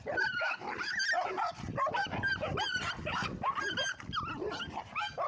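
Tibetan mastiff puppies play-fighting, with a rapid, overlapping run of short high-pitched yelps and whines.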